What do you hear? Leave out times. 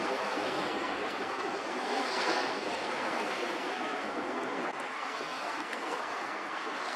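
Small waves lapping and washing on open water.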